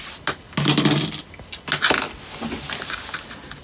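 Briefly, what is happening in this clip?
Small clicks, scrapes and rattles of a hex key working the screws and the plastic housing of a racket-stringing tension head being taken apart by hand.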